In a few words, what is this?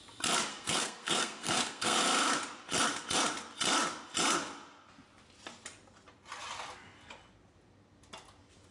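impact wrench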